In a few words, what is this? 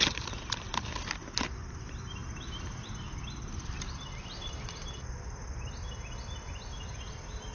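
outdoor ambience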